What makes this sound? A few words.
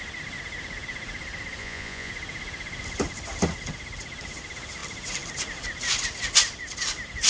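insects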